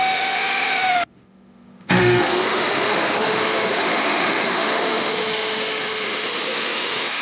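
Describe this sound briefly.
Plunge router running and cutting into a hardwood thwart, used to cut the opening through to the daggerboard trunk. It is heard in several separate runs.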